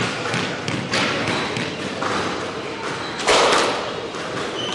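Squash ball being struck by rackets and thudding off the court walls and floor in a rally, a few sharp hits in the first couple of seconds. A brief louder noise follows about three and a half seconds in.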